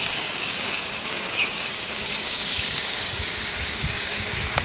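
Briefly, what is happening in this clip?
Steady hiss of outdoor ambience among blossoming pomelo trees.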